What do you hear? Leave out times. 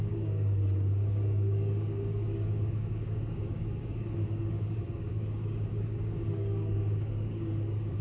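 John Deere 6150R tractor and Kongskilde 1260 trailed forage harvester working at full load chopping grass, a steady low drone heard from inside the tractor cab.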